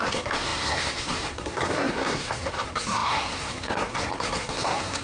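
Cardboard packaging being handled: an outer sleeve slid off a box and the inner box's flaps opened, with irregular scraping, rustling and small taps.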